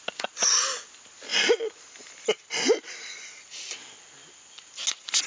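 A man breathing hard in sharp, hissing breaths through his mouth, with a few short voiced grunts, his mouth burning from hot jalapeño.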